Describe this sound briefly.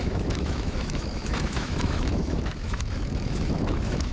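A 29-inch full-suspension mountain bike ridden along a dirt trail.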